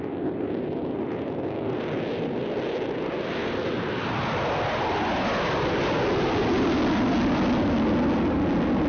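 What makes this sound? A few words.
jet engine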